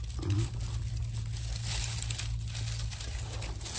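Dry grass and brush rustling and crinkling close by, with irregular crackles, as the vegetation is handled.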